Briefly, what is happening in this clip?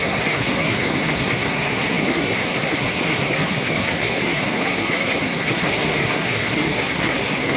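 Heavy thunderstorm rain pouring down steadily.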